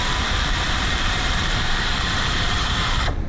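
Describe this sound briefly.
Low steady engine rumble.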